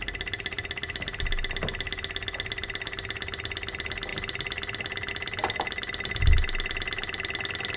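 Small alcohol-fired Stirling engine running just after starting, its pistons and flywheel making a fast, even mechanical clatter with a steady whine as it spins a small DC motor used as a generator. A short low thump about six and a half seconds in.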